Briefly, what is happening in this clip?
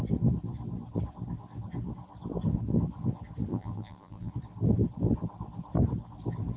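Crickets trilling steadily at a high pitch, with irregular low rustling and soft knocks from a marker writing on a wall chart.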